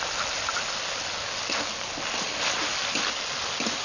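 Tomato and nut-seed paste frying in mustard oil in a kadai: a steady sizzle with scattered small crackles and pops.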